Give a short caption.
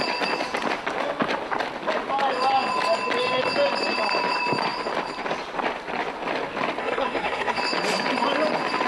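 Footsteps of runners on a street, many quick slaps on the pavement, with faint voices behind.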